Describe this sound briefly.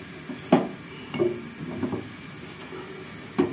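A spoon knocking against the side of a cooking pot while rice-flour porridge is stirred: a handful of short, sharp knocks.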